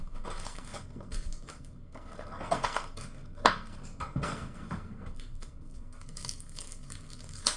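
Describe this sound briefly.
Plastic shrink-wrap torn off a sealed box of hockey trading cards, the cardboard box opened and its foil card packs handled: scattered tearing, crinkling and rustling.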